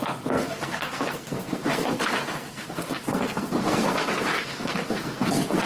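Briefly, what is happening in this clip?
A puppy and a small chihuahua playing, making dog sounds and scuffling in a string of short bursts.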